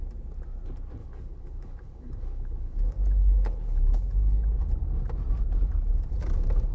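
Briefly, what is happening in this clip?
A car driving slowly, heard from inside the cabin.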